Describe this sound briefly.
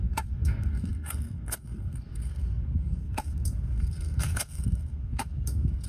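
Eagle Star Colt .45 Commander-style airsoft BB pistol being shot again and again.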